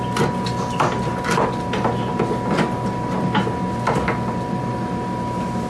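Irregular light plastic clicks and taps from a Brinsea Ovation 56 EX incubator's clear plastic lid and circuit board as the board is pressed into its slot. One sharper click comes about one and a half seconds in, and the clicks stop after about four and a half seconds. A faint steady hum runs underneath.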